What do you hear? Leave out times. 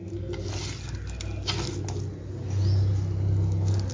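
Wet squishing of a hand mixing masala-coated fish pieces in a nonstick pan, with scattered light clicks as pieces are pressed and turned.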